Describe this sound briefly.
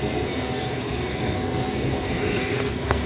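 CNC plasma table machinery running with a steady hum.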